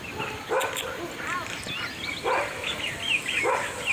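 Bhotiya dog barking three times, about a second or more apart, the first the loudest, with small birds chirping in the background.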